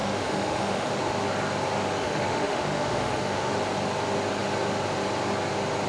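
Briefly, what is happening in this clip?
Steady mechanical noise with a constant, unchanging hum, like a running machine or engine.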